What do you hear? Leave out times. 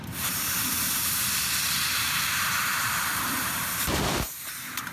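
Handheld 2000 W laser welding torch working on thin stainless steel sheet.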